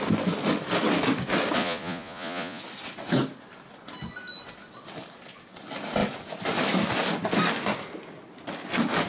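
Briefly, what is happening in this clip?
A small dog tearing and crinkling Christmas wrapping paper off a present, in repeated scratchy bursts with short pauses.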